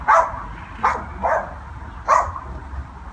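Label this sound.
dog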